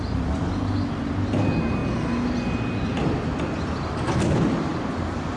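Sliding doors of a JR Yokohama Line E233 series electric train closing at the platform. A steady high warning tone sounds for about a second and a half, and about four seconds in there is a short, loud burst, the loudest moment.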